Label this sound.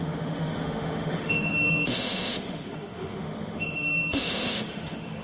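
air jet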